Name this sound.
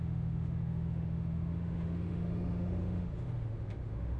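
truck engine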